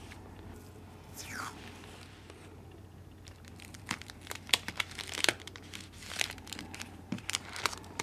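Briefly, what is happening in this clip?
Clear plastic cookie bags crinkling and crackling in irregular bursts as they are handled, folded shut and sealed, with washi tape being torn and pressed down.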